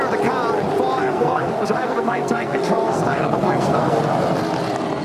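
A pack of Gen3 Supercars V8 race cars, Ford Mustangs and Chevrolet Camaros, running hard in a tight group, their engine notes overlapping at many pitches and gliding down as the cars pass.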